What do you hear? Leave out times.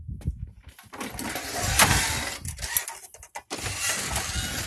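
Handling noise from a phone microphone rubbing and rustling against a knit sweater as the phone is carried.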